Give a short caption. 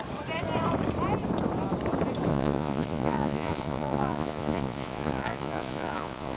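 Wind buffeting the microphone over outdoor ski-slope ambience, with many distant voices calling and chattering throughout.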